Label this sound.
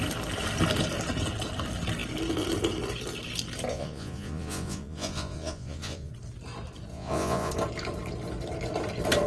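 eating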